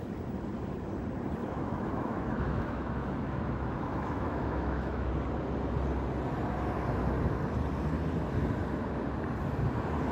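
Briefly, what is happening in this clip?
Steady road traffic noise: vehicle engines and tyres rumbling past in slow swells.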